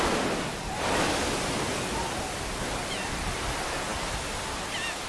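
A steady hiss with two whooshes about a second apart at the start, then a few faint short chirps later on.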